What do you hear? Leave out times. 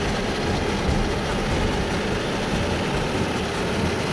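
Tow truck engine running steadily while the winch is worked to pull a mired pickup out.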